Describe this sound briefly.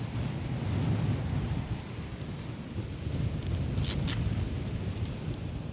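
Strong wind buffeting the microphone, a steady low rumble that swells and eases.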